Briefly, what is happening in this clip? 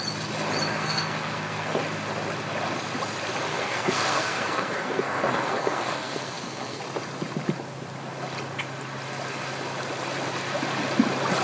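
Small waves lapping and breaking on a sandy shore of a calm sea, with several soft surges of wash.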